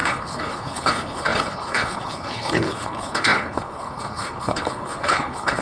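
A pig rubbing itself against its metal feeder: irregular rattling and knocking, several knocks a second, as it scratches an itch.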